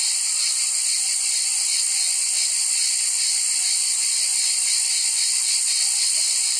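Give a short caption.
Dense chorus of insects: a steady, high-pitched shrill with a fast, fine pulsing.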